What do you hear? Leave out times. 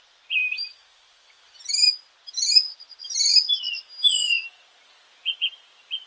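Birdsong.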